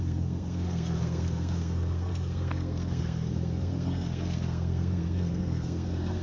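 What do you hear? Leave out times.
Jet ski engine idling steadily, a low, even hum with no change in revs.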